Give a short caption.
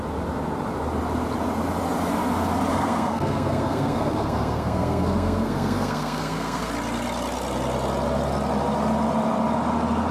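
Diesel engine of a heritage double-decker bus working as it pulls along the street, its pitch stepping up and down with gear changes, with other traffic passing.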